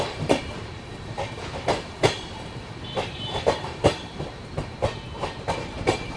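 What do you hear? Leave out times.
Humsafar Express LHB coach rolling along the rails, a steady rumble with irregular wheel clicks over rail joints, heard from the open coach door as the train runs into a station.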